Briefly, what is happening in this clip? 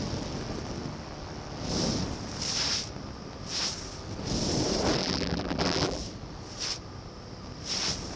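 Airflow buffeting the microphone on a flexwing microlight trike in flight.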